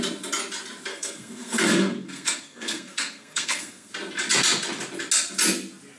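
A run of irregular knocks and clatters, the loudest about one and a half seconds in and a second cluster near the end.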